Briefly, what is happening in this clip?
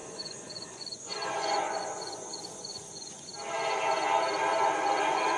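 CSX freight locomotive horn giving two blasts as a salute.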